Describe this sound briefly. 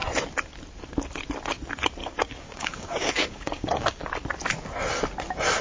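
Close-miked eating: a person slurping starch glass noodles in minced-pork sauce and chewing wetly, with a few longer slurps standing out among many short mouth sounds.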